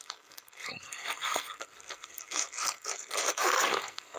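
Plastic packaging bag crinkling and rustling as a trailer tail light is pulled out of it, in uneven bursts with a couple of sharp clicks near the start; the rustle is loudest shortly before the end.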